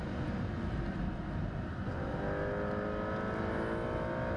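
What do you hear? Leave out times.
Aston Martin Vantage engine heard from inside the cabin, pulling hard with its note climbing steadily and dropping sharply at each upshift, about five climbs in all, over a loud steady road and tyre rumble.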